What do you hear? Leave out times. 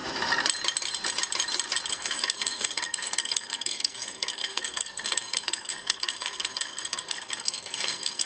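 Bill changer paying out quarters into its steel cup.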